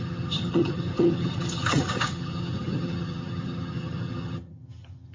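Clear plastic bag holding a braided supply hose and metal fittings being handled and set on a wood floor: crinkling plastic with light clinks and knocks, loudest about two seconds in. Near the end it goes quieter, with one short tap.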